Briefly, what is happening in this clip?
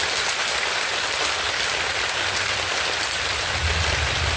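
Fish frying in a wok over a wood fire, a steady sizzle, with the spatula scraping and clicking against the pan now and then.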